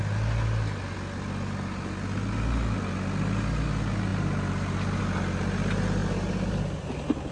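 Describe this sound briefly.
A Toyota LandCruiser 80 Series engine working under load as the four-wheel drive crawls up a steep rocky climb, with the revs rising and falling.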